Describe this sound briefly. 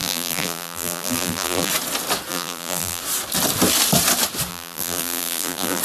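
A box cutter slitting packing tape on a cardboard shipping box, in a series of rasping strokes and small clicks.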